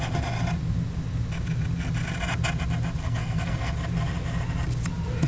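Pencil scratching on paper in short, faint strokes, over a steady low hum.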